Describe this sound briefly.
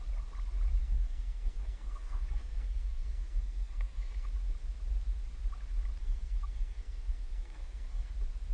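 A kayak being paddled through calm water.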